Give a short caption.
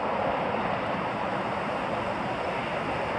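Steady rush of a swollen, fast-flowing river running high with water.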